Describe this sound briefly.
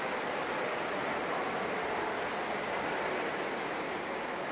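Steady wash of splashing from several backstroke swimmers kicking and stroking down their lanes in an indoor pool hall.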